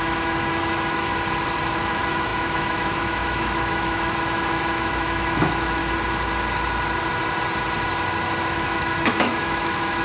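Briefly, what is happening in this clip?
Metal lathe turning a large steel flywheel blank with a carbide insert: a steady machine whine with several held tones and the noise of the cut.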